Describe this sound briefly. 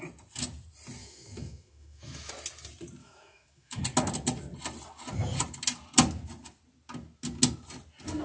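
Hands working 10-3 Romex cable up into a metal breaker panel: irregular clicks, scrapes and rustles of the cable and wires against the metal box.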